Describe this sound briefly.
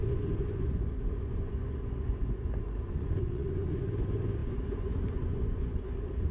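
Adventure motorcycle engine running steadily under way on a trail, its note rising and falling a little with the throttle.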